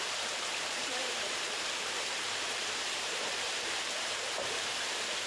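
Steady rush of running water from a small stream flowing through a garden pond.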